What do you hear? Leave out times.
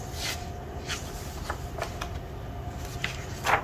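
Glossy magazine pages being handled and turned: scattered soft rustles and light paper taps, a few of them a little louder.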